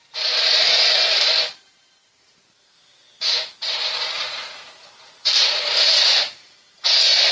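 A small metal screw scraping and rattling across a wooden floor as a kitten bats it about, in several separate bursts of scraping noise.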